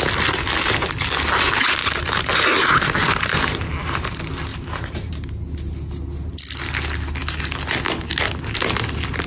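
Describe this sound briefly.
Plastic courier mailer bag crinkling and tearing as it is opened.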